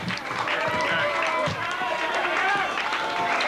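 Club audience between songs: many voices shouting and calling over one another, recorded by a consumer camcorder's built-in microphone.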